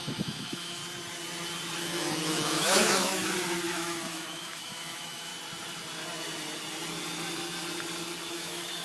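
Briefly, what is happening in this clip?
Homemade quadcopter's four Peak 2212 brushless motors and propellers hovering with a steady hum and whine.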